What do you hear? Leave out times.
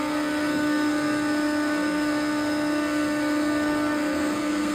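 Hydraulic system of a DAVI 4-roll CNC hydraulic plate roll running with a steady hum, its tone shifting slightly a couple of times as the machine is operated, with a few soft knocks.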